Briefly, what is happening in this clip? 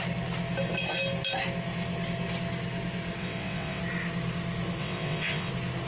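A metal spoon clinking and scraping against a metal pot while stirring vermicelli frying in ghee.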